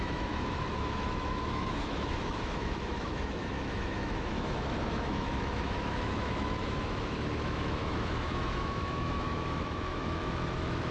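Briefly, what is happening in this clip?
A SODI GT5R rental kart's 270 cc, 9 hp four-stroke engine at racing speed, heard from on board.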